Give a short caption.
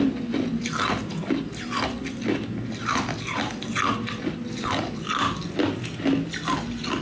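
Clear ice cubes being bitten and chewed: a rapid, uneven run of sharp cracks and crunches.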